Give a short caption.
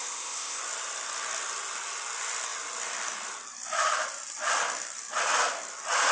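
Stick (arc) welding on 1/8-inch steel plate at high amperage: the electrode arc runs with a steady hiss.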